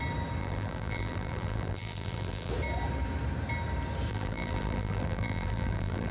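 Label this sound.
train horn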